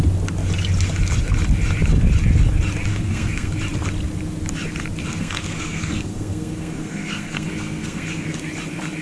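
Electric bow-mounted trolling motor humming steadily, with wind buffeting the microphone in the first few seconds. Over it, a spinning reel whirs as it is cranked to retrieve a lure, pausing briefly twice.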